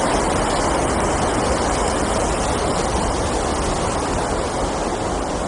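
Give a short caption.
Winter wind blowing through a forest.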